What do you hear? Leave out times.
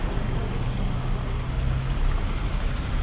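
Cars on a town street.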